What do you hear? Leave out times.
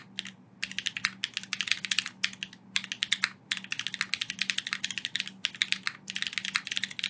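Fast typing on an Angle 80 custom mechanical keyboard: a dense, continuous run of key clacks, broken by a few short pauses.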